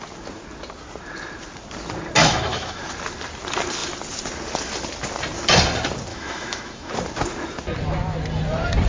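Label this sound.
obstacle course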